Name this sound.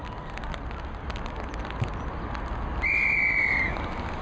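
whistle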